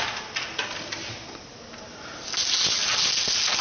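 A few light clicks, then about two and a half seconds in a piece of dry-aged beef hits a hot, oiled grill pan and starts to sizzle. The sizzle keeps going steadily as the meat begins to sear.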